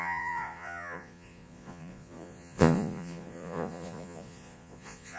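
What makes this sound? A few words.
rooster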